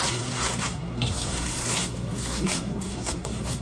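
Gloved hands kneading raw ground beef meatloaf mixture in a bowl: faint, irregular squishing.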